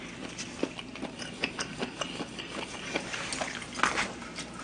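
Close-miked chewing and biting of gochujang-grilled pork and mushrooms, a run of small wet clicks and crunches, with a few light clicks of a plastic fork against a plastic takeout tray.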